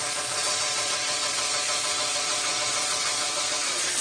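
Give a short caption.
Wire-arc welding torch of a metal additive-manufacturing machine depositing aluminium alloy wire: a steady arc hiss with a buzzing hum.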